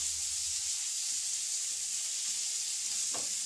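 Hog plum (amra) pieces sizzling steadily in hot mustard oil in a metal kadai, seasoned with salt and turmeric, as they fry. A metal spatula scrapes the pan briefly a couple of times.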